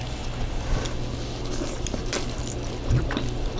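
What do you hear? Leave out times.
Soft, close-miked eating sounds: wooden chopsticks tapping the plate while lifting instant noodles.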